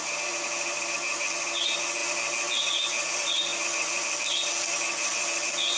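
KitchenAid stand mixer running its meat grinder attachment, likely on speed four, grinding pork: a steady motor hum with short high squeaks every second or so. The motor stops shortly before the end.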